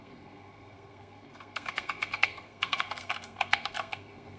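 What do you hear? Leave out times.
Keys of a SIGNO KB-738 INFESTA mechanical gaming keyboard being typed on.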